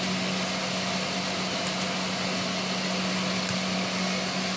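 Steady low background hum with an even hiss over it, unchanging throughout; a faint click a little before the four-second mark.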